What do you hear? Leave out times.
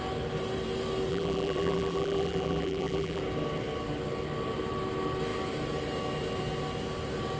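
Blade 130X micro electric RC helicopter hovering, its motors and rotors giving a steady whine of several held tones at a nearly constant pitch. Its tail boom is pushed fully home, the fix that cured its vibration.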